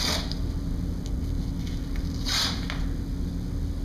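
Elastic bandage wrap being pulled off its roll and stretched around a thigh: two short rasps, one at the start and one about two and a half seconds in, with a light click just after the second.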